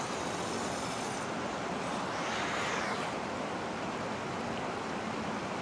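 Steady rushing noise of river water flowing over the rock shoals, swelling briefly about two seconds in.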